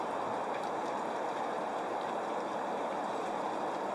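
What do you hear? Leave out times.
Steady rain falling, an even hiss at a constant level with a few faint drip ticks.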